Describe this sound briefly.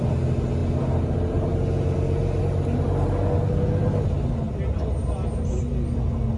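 Volvo B9TL bus's 9-litre straight-six diesel engine and Voith automatic gearbox heard from inside the lower deck, its drone rising and falling in pitch in several surges as the bus accelerates and changes gear.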